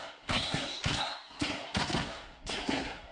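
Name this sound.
gunshots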